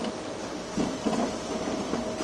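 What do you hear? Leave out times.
Demolition excavator at work.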